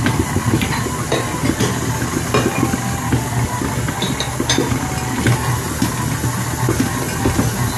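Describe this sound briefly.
KitchenAid Artisan stand mixer running, its beater working stiff pie dough in a stainless steel bowl: a steady motor hum with irregular knocks and clatter of the dough and beater against the bowl.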